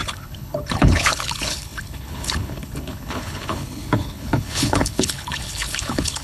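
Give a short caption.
Wet crab ring rope being hauled hand over hand into a kayak, water splashing and dripping off the line, with scattered short knocks.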